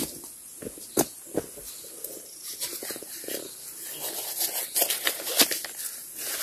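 Thin plastic nursery bags of potted seedlings crinkling and rustling as they are handled, with irregular sharp crackles. The loudest crackles come about a second in and near the end.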